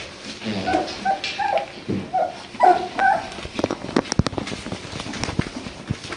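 Young border collie puppies giving short, high whimpers and squeaks in the first half, followed by a few sharp clicks or knocks from about three and a half seconds in.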